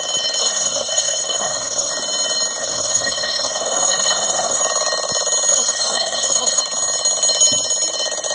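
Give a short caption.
Old mechanical bell alarm clock ringing without a break, its bell giving a steady, high, metallic ring.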